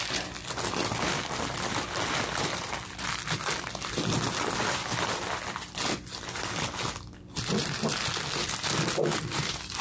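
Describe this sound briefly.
Small clear plastic bags of diamond painting drills crinkling and rustling as they are handled and shuffled.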